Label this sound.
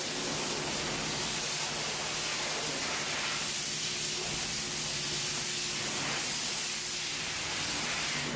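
fog machine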